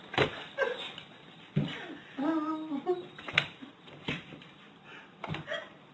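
A dog's teeth and claws knocking against window glass as it snaps and paws at a bee behind the pane: sharp irregular clicks, the loudest about three and a half seconds in, and a quick run of three near the end. About two and a half seconds in comes a short hum-like vocal sound.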